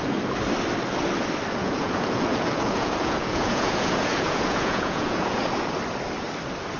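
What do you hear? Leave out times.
Ocean waves breaking on a shore.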